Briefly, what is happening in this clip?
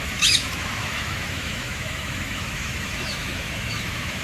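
Birds at a painted stork colony calling: steady overlapping chatter with rattling trills and chirps.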